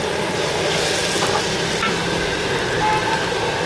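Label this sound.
frying onions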